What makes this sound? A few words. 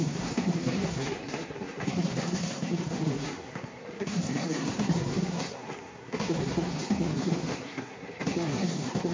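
train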